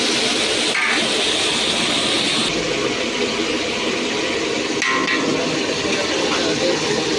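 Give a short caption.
Battered fish deep-frying in a large karahi of hot oil, a steady sizzle and bubbling. A metal skimmer strikes the pan with four sharp clinks as the pieces are stirred and lifted.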